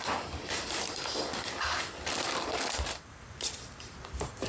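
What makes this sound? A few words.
unpacking boxes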